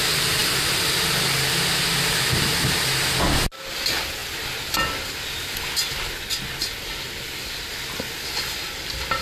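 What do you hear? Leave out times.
Grated carrots frying in ghee in a metal pot, sizzling steadily while a spatula stirs them, with scattered clicks and scrapes against the pot.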